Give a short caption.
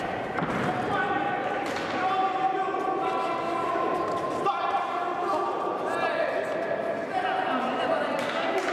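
Men's voices shouting from ringside during a boxing bout, continuous throughout.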